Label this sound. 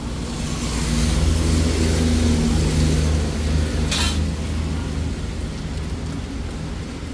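vehicle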